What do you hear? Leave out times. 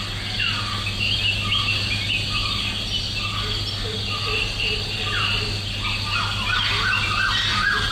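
Dawn chorus of several birds calling at once: a regular series of single repeated notes, a short trill and fast runs of notes, over a steady high buzz of insects and a low steady hum.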